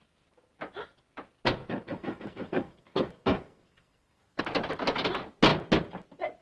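A rapid, irregular run of knocks and thuds, starting about half a second in, stopping briefly around three and a half seconds in, then going on thicker and faster.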